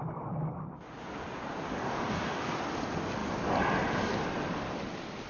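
Wind buffeting the microphone over choppy sea waves, with a humpback whale's blow, a rushing exhalation, swelling about two-thirds of the way in.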